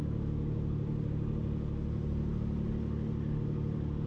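Passenger riverboat's engine running steadily at cruising speed, a low, even drone.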